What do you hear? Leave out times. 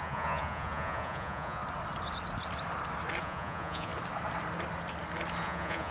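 Outdoor ambience: a steady wash of noise over a low hum.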